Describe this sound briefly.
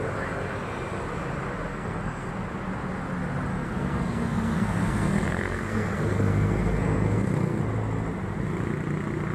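Street traffic: engines and tyres of passing cars and vans.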